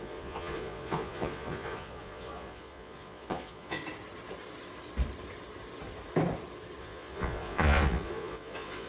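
Kitchen clatter: a string of separate knocks from utensils and the stockpot being handled, then a louder, deeper thump about eight seconds in, a cupboard door shutting.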